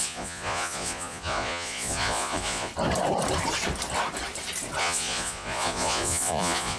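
Dog playing roughly with a shoe on a rug: irregular scuffling and chewing, with a few short vocal sounds from the dog, the clearest about two and a half seconds in.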